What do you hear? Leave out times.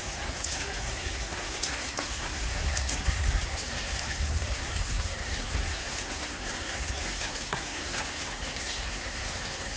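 Steady spring rain falling on a wet concrete driveway: an even hiss full of small drop ticks, over a low rumble that swells and fades.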